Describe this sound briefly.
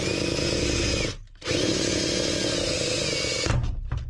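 Power drill running in bursts, its motor whine rising and dipping with the trigger and the load.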